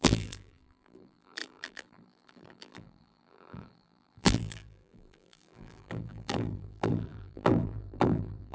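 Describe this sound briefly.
Ridgid framing nailer driving nails into wooden roof trusses, with sharp, separate shots.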